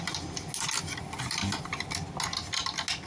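Hard plastic parts of a Baiwei TW-1103 Jetfire figure clicking and tapping together in quick, irregular clicks as the axe accessory is worked onto the tabs under the jet.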